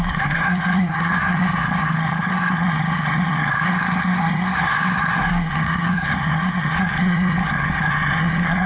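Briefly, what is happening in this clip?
1987 Ducati TT1 race motorcycle's L-twin engine running at low, steady revs, heard from a camera mounted on the bike.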